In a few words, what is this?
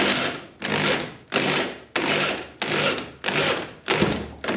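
drill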